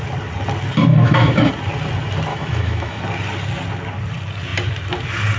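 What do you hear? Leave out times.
Fried tofu cubes tipped into a wok of simmering cabbage broth and stirred in with a spatula.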